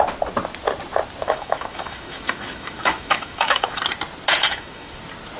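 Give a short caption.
Screwdriver working the screws out of a plastic vacuum cleaner motor cover and the cover being handled: a scatter of small clicks and taps.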